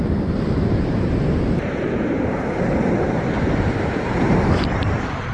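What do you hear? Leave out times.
Whitewater rapids rushing and churning loudly right around a kayak, with wind buffeting the microphone.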